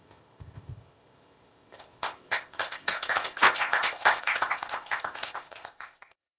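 Small audience clapping, starting about one and a half seconds in and cutting off suddenly near the end; a short low thump comes about half a second in.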